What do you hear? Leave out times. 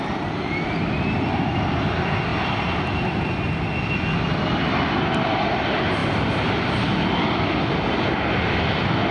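Jet airliner's engines spooling up to high power.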